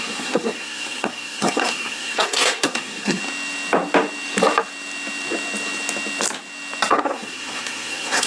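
Plastic shrink wrap on a sealed trading-card box crinkling and crackling as the box is handled and the wrap is picked open, with scattered sharp crackles and light knocks, over a steady low hum.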